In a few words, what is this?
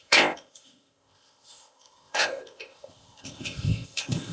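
whiteboard marker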